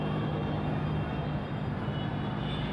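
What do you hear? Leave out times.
Helicopter in flight, a steady loud drone of rotor and engine with a thin high whine above it.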